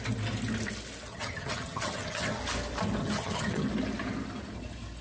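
Water running and splashing into a stainless steel sink as blanched fish cake strips are drained in a metal mesh strainer, with a string of clattering knocks from the strainer against the sink and bowl, the loudest about three seconds in.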